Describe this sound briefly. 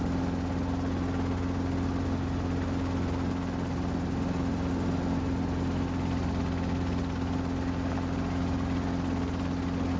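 Robinson R22 helicopter's piston engine and rotors heard from inside the cabin: a steady, loud drone with several low humming tones, as the helicopter hover-taxis low along the taxiway.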